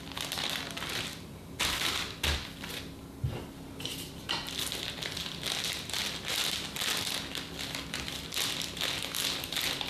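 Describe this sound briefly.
Hands handling food and kitchen materials.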